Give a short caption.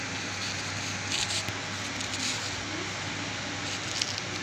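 Steady background hiss with a low hum, broken by a few short rustles as a hand brushes among pumpkin vine stems and leaves.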